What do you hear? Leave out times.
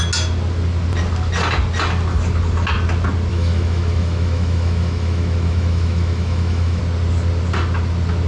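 Hand tools working on car parts.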